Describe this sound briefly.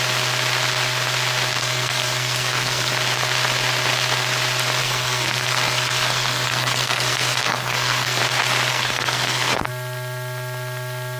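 Steady hiss and electrical hum of a silent archival film transfer, with scattered crackles and clicks.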